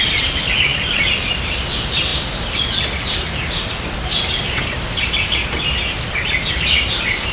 成功橋, 埔里鎮成功里, Puli Township - Under the banyan tree
Under the banyan tree, Birds call, Rain drops, Traffic Sound